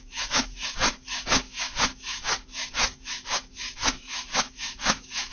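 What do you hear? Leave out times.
Sand shaken back and forth inside a small plastic bottle close to the microphone.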